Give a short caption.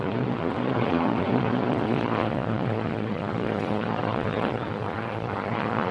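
Formation of Saab 91 Safir propeller trainers passing overhead, their Lycoming flat (boxer) piston engines droning together in a steady, mighty sound that swells and eases slightly.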